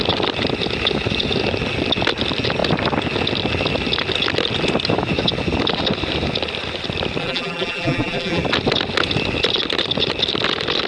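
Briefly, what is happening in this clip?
Mountain bike riding along a rough dirt singletrack: a steady rush of tyre and riding noise with frequent sharp rattles and knocks from the bike jolting over bumps.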